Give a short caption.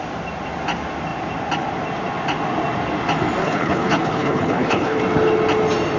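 Electric trams and road traffic passing on a city street.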